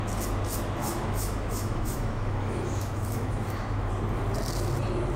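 Safety razor with a Wizamet Super Iridium blade scraping stubble through lather in quick short strokes, about three or four a second, with one longer stroke near the end.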